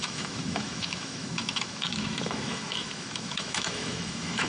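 Scattered light clicks and taps at irregular intervals, with a quick cluster of three sharper clicks about three and a half seconds in.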